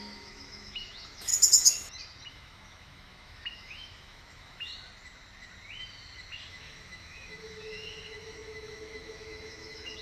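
Forest ambience: a steady high insect hum with scattered short chirps. About one and a half seconds in comes one loud, very high, rapid run of bird notes.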